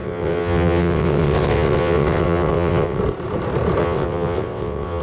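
Sailboat under way on a choppy sea: wind on the microphone and the rush of water along the hull, over a steady hum. The rush is louder for the first few seconds.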